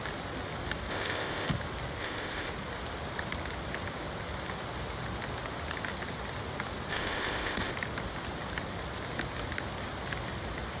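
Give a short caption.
Steady hiss of water, with scattered sharp clicks and taps over it.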